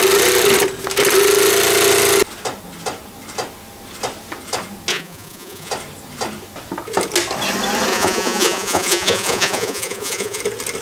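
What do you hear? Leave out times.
Industrial sewing machine stitching fabric in stop-start runs.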